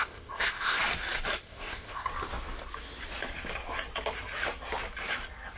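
Cardboard box and plastic insert of stylus packaging being handled, rubbing and scraping with scattered clicks, and a louder bump about three and a half seconds in.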